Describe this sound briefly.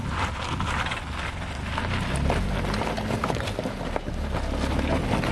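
Suzuki Ignis small SUV driving slowly up a rocky dirt track: a low engine rumble under the crunch and popping of loose stones beneath the tyres.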